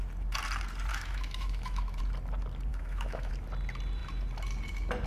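Iced drink sucked up through a straw from a glass, with a few light clicks along the way.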